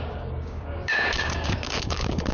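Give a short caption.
A bat hitting a pitched ball.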